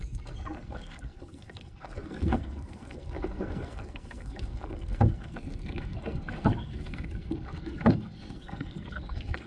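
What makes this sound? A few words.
canoe paddle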